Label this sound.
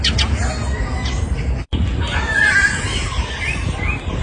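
animal chirps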